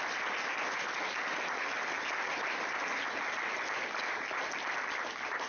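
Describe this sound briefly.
Audience applauding.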